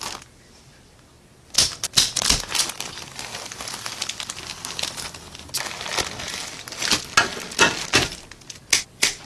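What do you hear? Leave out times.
Plastic model-kit parts and packaging handled.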